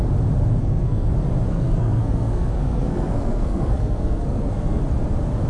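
Steady low rumble of wind buffeting the camera's microphone.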